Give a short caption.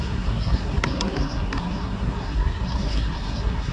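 Ford E-150 van's engine idling steadily, heard from inside the cab.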